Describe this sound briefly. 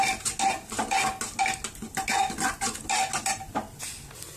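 A metal ladle stirring and scraping mashed carrots and milk in an aluminium pressure cooker, clinking against the pot in quick repeated strokes.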